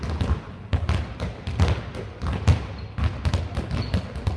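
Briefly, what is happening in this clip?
Handballs bouncing on a sports-hall floor and being caught, mixed with players' running footsteps: many quick, overlapping thuds and taps.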